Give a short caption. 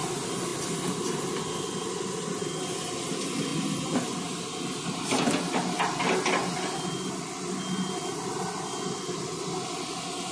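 Hyundai Robex 215 tracked excavator's diesel engine running steadily under load.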